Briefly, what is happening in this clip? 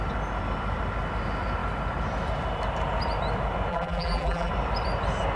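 Diesel freight locomotives, a Canadian Pacific unit leading and a Norfolk Southern unit trailing, running steadily past as the train rolls across the bridge: a low, even rumble with a thin steady whine over it.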